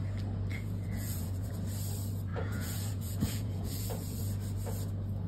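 Sheets of patterned paper rustling and rubbing as they are handled and smoothed flat by hand on a desk, with a single light knock about three seconds in.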